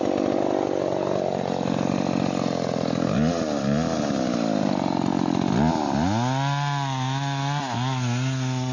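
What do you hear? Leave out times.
Stihl chainsaw cutting into the base of a teak trunk.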